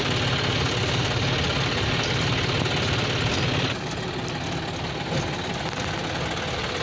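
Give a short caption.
John Deere 5105 tractor's three-cylinder diesel engine running steadily while pulling a row weeder through the soil.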